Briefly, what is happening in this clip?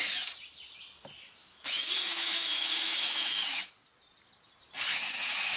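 Cordless drill running at speed, boring a pilot hole with a steady whine. It runs in four stretches, a long one.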